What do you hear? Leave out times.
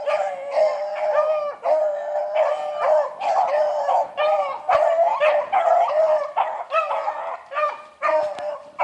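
A pack of four young beagles baying together in many overlapping voices.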